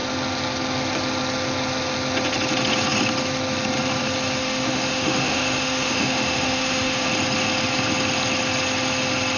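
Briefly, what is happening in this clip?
Chinese mini lathe running steadily with a high-pitched motor whine while a carbide tool, fed by a motor-driven compound slide, turns a long taper on mild steel.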